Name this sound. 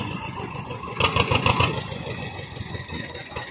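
tractor engine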